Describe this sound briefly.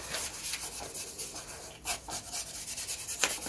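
A bristle brush is rubbed and swept over a gilded clock face, brushing off loose gold leaf flakes in irregular scratchy strokes.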